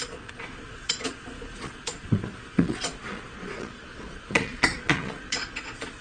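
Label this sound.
socket wrench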